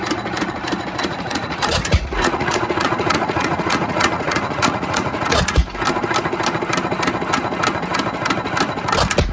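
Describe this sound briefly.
Economy 2 1/2 HP hit-and-miss engine running unloaded on battery-and-coil ignition.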